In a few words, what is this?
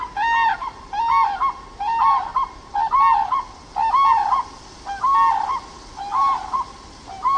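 animal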